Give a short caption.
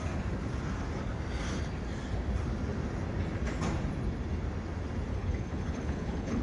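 Loaded freight cars of a long train rolling over a steel through-girder bridge.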